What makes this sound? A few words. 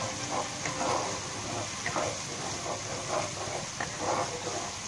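stirring sauce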